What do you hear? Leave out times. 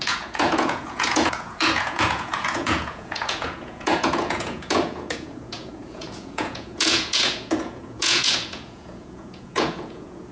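Small balls clicking and clattering down the plastic ramps of a water-tank marble run.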